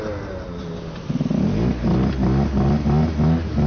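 Small scooter engine idling, then revved in quick repeated throttle blips, about three a second, from a little over a second in.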